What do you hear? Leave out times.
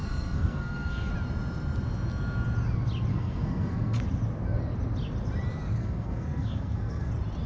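E-flite UMX Pitts micro RC biplane's small electric motor and propeller whining in flight.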